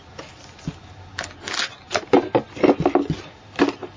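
Handling noise from unboxed accessories: a stainless-steel travel mug and a zippered accessory case being moved about and set down on a plastic tray. It comes as a string of short, irregular knocks and rustles.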